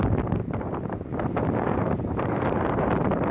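Wind buffeting the microphone: a loud, steady rush of noise, heaviest in the low end, with many small crackles and pops running through it.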